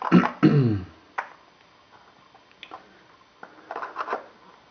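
Screwdriver and plastic drain wrench turning a shower base's threaded drain ring. In the first second there are short creaks that fall quickly in pitch, then single sharp clicks and a short cluster of clicks about four seconds in.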